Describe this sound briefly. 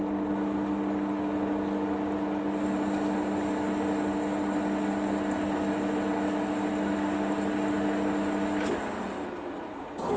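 Metal lathe running with a steady hum of several tones, its spindle reversed to back the single-point threading tool out of the thread.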